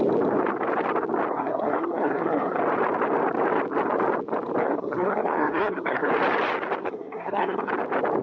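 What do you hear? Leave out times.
Wind buffeting the microphone in loud, uneven gusts.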